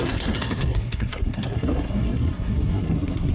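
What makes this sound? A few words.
ski lift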